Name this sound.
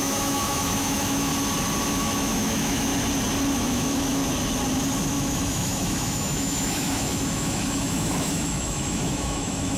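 jet engine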